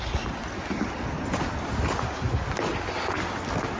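Footsteps of a person walking across a wooden deck and onto concrete: light, separate steps about two a second, starting about one and a half seconds in.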